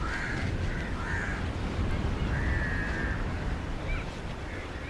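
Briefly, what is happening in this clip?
Crows cawing.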